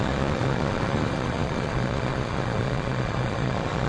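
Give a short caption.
Onboard sound of a flying RC model airplane: the motor and propeller running with a steady hum, under loud wind rush on the camera's microphone.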